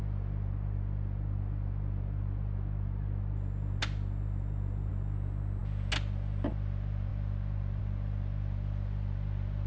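Steady low rumble of a car running, heard from inside the cabin. Two sharp clicks cut through it, about three and a half and six seconds in.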